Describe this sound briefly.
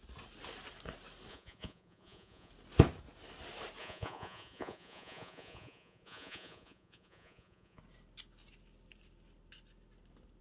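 Cardboard box being opened and hands rustling and crinkling through foam packing peanuts.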